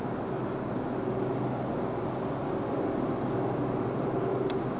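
Steady low engine rumble with a faint hum, and a single sharp click about four and a half seconds in.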